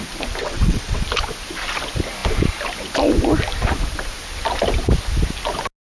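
Wind rumbling on the microphone aboard an open bass boat on choppy water, with irregular knocks and thumps, and the sound cuts off abruptly near the end.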